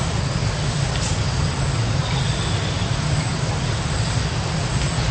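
Steady outdoor background noise: an even low rumble with a constant thin high-pitched whine above it, unchanging throughout.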